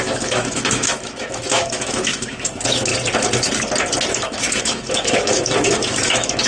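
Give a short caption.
Kitchen tap running, water splashing over cupped hands holding a rinsed egg yolk and into a stainless-steel sink, as a steady hiss broken by small splashes.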